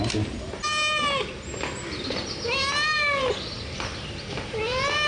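A domestic cat meowing three times, about two seconds apart, each meow rising and then falling in pitch.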